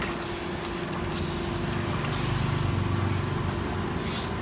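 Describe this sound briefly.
Titanium bolt held in chopsticks and dipped into a tub of liquid.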